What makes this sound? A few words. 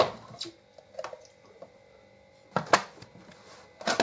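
food processor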